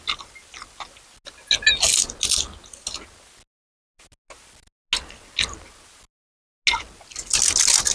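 Crisp hollow pani puri shells crunching and crackling as they are broken and eaten, with chewing. There are two loud bouts of crunching, about two seconds in and from about seven to eight seconds in, with small clicks between them.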